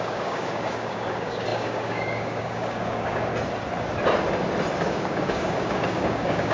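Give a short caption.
2TE116 twin-section diesel locomotive pulling a long train of tank cars. Its V16 diesel engines give a steady low drone under the rumble and clatter of the wagons' wheels on the rails, growing slightly louder.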